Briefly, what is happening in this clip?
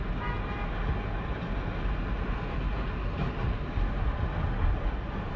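Steady engine and road noise of a car driving at speed, heard from inside the cabin.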